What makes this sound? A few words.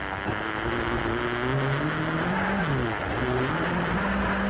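buggy engine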